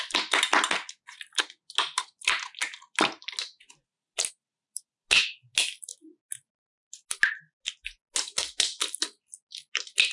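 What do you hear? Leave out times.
Slime being squeezed and stretched by hand, making clusters of sticky pops and crackles that come in bursts with short silent gaps between them.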